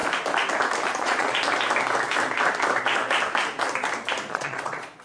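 Audience applauding with many hands clapping, fading out near the end.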